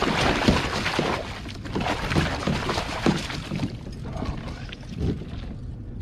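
Water splashing hard at the side of a kayak as a pike thrashes in the landing net, for about four seconds, then settling to quieter sloshing with a few light knocks.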